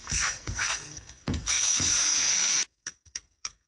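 Tool sounds from laying AAC concrete blocks: two short scraping strokes, then a louder steady noise lasting about a second that cuts off suddenly, followed by a few faint clicks.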